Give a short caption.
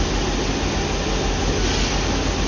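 LMS Royal Scot class 4-6-0 steam locomotive standing and letting off steam over a steady low rumble.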